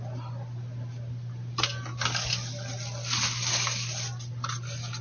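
Clear plastic packaging crinkling and tearing as a computer mouse is unwrapped, for about two and a half seconds starting about one and a half seconds in, followed by a few sharp clicks. A steady low hum runs underneath.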